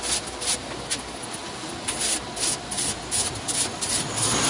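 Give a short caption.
Electric arc welding on steel square tubing: an irregular crackle and sputter from the arc, coming in runs with short pauses.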